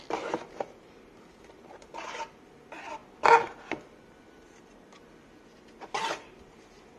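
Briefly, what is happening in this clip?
Handling noise as a Formlabs Form 3 build platform is lifted out of its cardboard box and fitted into the printer: a dozen or so separate knocks, clicks and scrapes of hard plastic and cardboard.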